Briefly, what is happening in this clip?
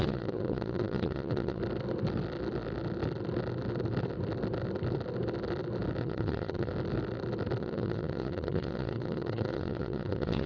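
Steady wind buffeting and road rumble picked up by an action camera on a road bike riding at race speed in a bunch, with scattered small clicks and knocks from the bike over the road.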